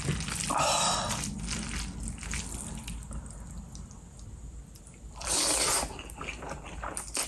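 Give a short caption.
Close-miked person eating noodles: irregular wet slurps and chewing mouth sounds, a few slurps louder than the rest.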